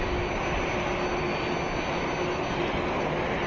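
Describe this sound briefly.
Jet noise from the four GEnx-2B67 engines of a Boeing 747-8 freighter as it rolls out after landing: a steady rushing noise with a faint hum.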